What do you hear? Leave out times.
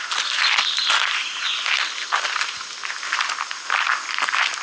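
Footsteps of a person walking at a steady pace on a dirt track, a series of short scuffing steps.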